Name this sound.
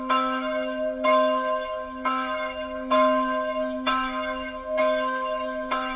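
church bell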